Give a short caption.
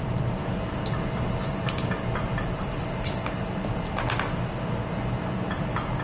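Steady low hum of a ship's machinery, over which white rope rustles and slides as it is worked by hand into a knot, with scattered light clicks and clinks.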